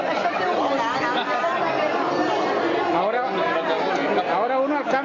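Overlapping chatter of a group of people talking over one another, with laughter near the start.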